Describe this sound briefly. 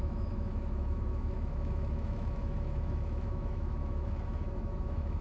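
Volvo B7TL double-decker bus's six-cylinder diesel engine running, heard from inside the bus as a steady low drone.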